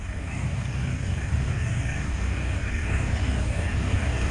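Off-road pickup engines running at low speed, a low steady rumble that grows slowly louder as a pickup draws close alongside.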